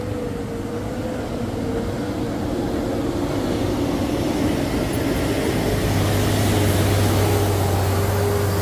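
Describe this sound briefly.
Heavy truck engine running under load with road and tyre noise.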